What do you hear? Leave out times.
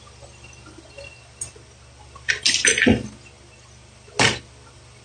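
Parts of a disassembled Daisy Power Line 1200 air pistol being handled on a tabletop.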